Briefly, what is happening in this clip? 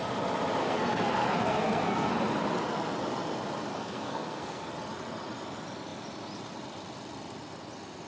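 Road traffic passing.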